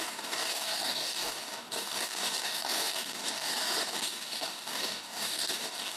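Bubble wrap packing being pulled off and crumpled by hand: a continuous plastic crinkling and rustling with sharp crackles, the loudest about two and a half seconds in.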